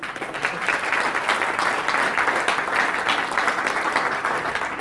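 Audience applauding, many hands clapping at once, easing slightly near the end.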